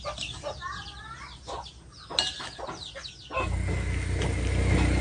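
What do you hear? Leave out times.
A metal spoon clicking against a ceramic bowl as eggs are cracked and beaten, with chickens clucking.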